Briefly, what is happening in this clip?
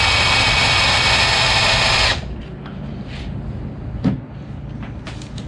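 Power tool working a block of hardwood.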